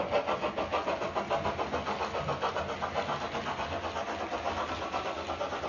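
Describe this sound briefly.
DCC sound decoder in a model BR 'Britannia' steam locomotive playing its exhaust chuffs as the engine pulls away.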